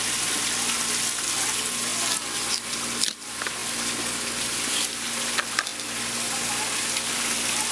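Steady rushing, water-like noise over a low steady mechanical hum, with a few sharp clicks about two-thirds of the way in as a knife cuts through a kingfish's head.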